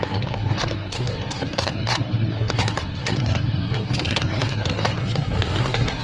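A plastic snack bag crinkling and crackling in a long-tailed macaque's hands and mouth, heard as many irregular sharp crackles over a steady low rumble.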